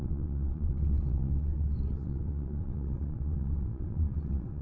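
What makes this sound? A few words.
car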